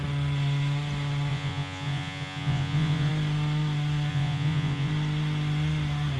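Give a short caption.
A small engine running off-screen.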